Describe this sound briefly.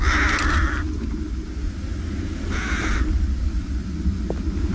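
Steady low ambient rumble, with two short harsh sounds over it.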